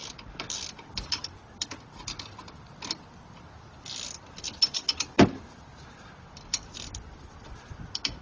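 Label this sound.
ratchet spanner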